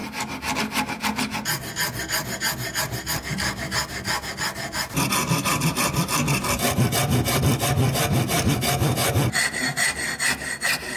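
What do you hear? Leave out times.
Hand filing.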